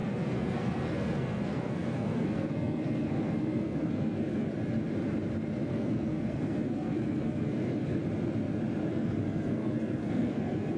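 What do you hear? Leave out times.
Steady cabin noise of a Boeing 777-300ER on approach, heard from inside the cabin: the jet's engines and the airflow making an even rumble and hiss.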